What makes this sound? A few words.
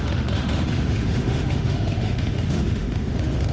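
car engine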